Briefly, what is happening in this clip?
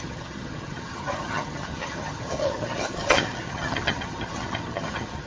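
Curry frying in hot oil in a cooking pot, a steady sizzle, while a spoon stirs and scrapes against the pot with scattered clinks.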